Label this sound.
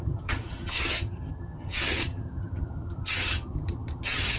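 spray can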